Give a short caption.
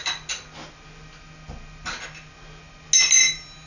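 Metal clinking during a tool change on a milling machine's ER collet chuck: a few light clicks of the collet wrench on the nut.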